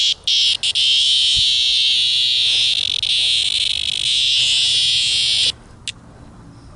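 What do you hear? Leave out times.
A male cicada held in the hand giving its distress buzz.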